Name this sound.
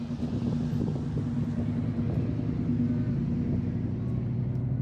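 pickup truck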